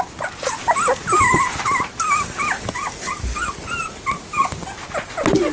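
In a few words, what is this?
puppy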